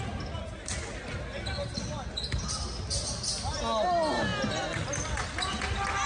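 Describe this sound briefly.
A basketball being dribbled and bouncing on a hardwood gym floor during play, with sneakers squeaking on the court.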